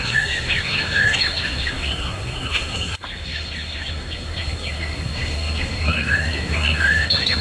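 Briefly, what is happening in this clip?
Songbirds singing in the morning.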